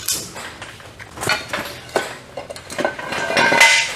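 Irregular metallic clicks and clinks as a ratchet strap is worked around the gear cluster of a ZF S5-42 manual transmission. The loudest clink, with a short ring, comes a little before the end.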